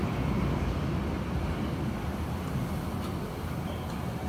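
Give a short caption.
Berlin U-Bahn train rumbling into the station and braking, its running noise fading as it slows to a stop.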